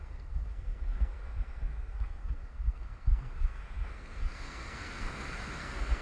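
Shallow surf washing around the angler, with wind rumbling and thumping on the microphone. About four seconds in, a wave breaks and its whitewater rushes past with a broad hiss that holds steady for the last couple of seconds.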